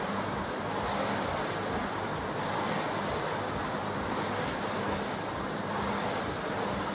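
Air rowing machine's fan flywheel spinning as it is rowed, a steady rushing whoosh.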